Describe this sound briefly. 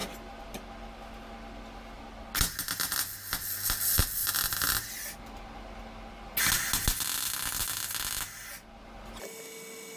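Small steel offcuts scraped and clattered on a steel welding bench plate in two noisy stretches.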